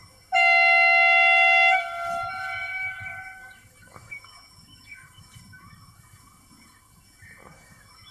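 HGMU-30 diesel locomotive's horn sounding one loud, steady single-note blast of about a second and a half, its sound trailing away over the next two seconds. Faint birds chirp afterwards.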